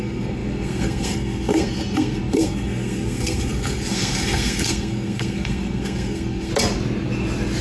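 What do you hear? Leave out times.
Scattered light clicks and metallic taps, about a dozen at uneven intervals, as gloved hands shift a silicone coupler along a polished aluminium intake pipe, with a steady low hum underneath.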